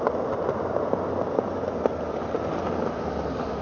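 Skateboard wheels rolling steadily over paving, with sharp clicks every few tenths of a second as they pass over seams and grit.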